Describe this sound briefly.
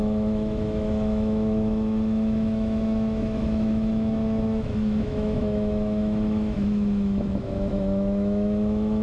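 2021 Kawasaki ZX-6R's 636 cc inline-four running at steady high revs through an M4 Carbon Street Slayer slip-on exhaust, its note easing down and climbing back a couple of times, with wind buffeting the microphone.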